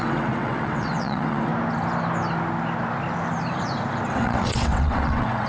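Golf club striking a teed-up ball once: a single sharp crack about four and a half seconds in, with a brief low rush around the swing.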